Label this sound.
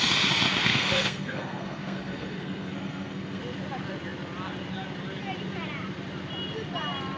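firework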